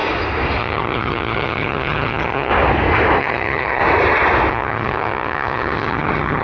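Jet airliner engine noise: an Airbus A319 rolling along the runway after touchdown, with a second jet taking off behind it. The noise builds to a peak about three and a half seconds in, then eases.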